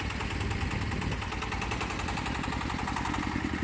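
Single-cylinder diesel engine of a homemade serkel truck running with a fast, even chugging knock.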